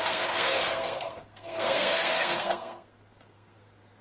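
Carriage of a Singer Mod. 155 knitting machine pushed across the needle bed twice, knitting two rows: two runs of a steady sliding, mechanical noise, each a little over a second long, with a short pause between them.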